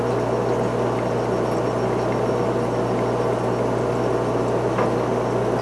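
Aquarium filter running: a steady bubbling, trickling water sound over a constant low electrical hum.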